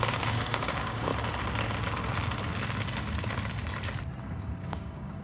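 Food sizzling and crackling in a pot on a portable butane camp stove, with many small pops over a steady low rumble. About four seconds in, the sizzle cuts off and only a quieter steady hum remains.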